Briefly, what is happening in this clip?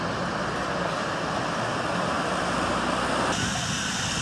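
Steady outdoor background noise, a rushing hiss with a low rumble.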